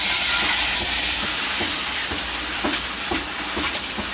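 Pot of water heating on a red-hot electric coil burner, hissing steadily with faint ticks and pops about twice a second.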